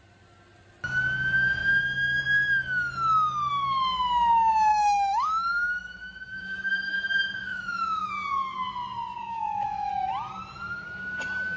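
Emergency vehicle siren in a slow wail: faint at first, then loud from about half a second in after a cut. Each cycle rises quickly, holds briefly and falls slowly over about three seconds, for about three cycles.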